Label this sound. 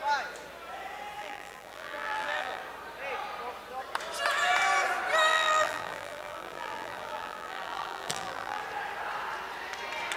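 boxing punches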